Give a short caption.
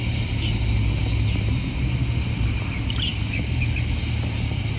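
Outdoor ambience: insects chirping steadily.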